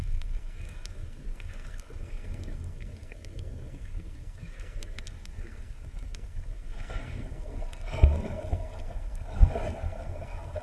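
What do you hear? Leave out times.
Muffled underwater sound of moving seawater: a steady low rumble with a few sharp clicks or knocks scattered through it.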